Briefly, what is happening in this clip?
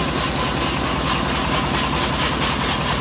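Homemade bandsaw mill running steadily as its blade rips along an old teak log.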